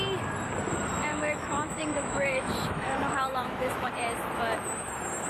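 A woman talking over steady road traffic noise from passing cars and buses, with wind buffeting the microphone.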